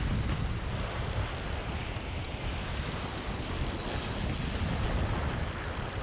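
Wind buffeting the microphone as a steady low rumble, over the even wash of small waves lapping along a sandy shoreline.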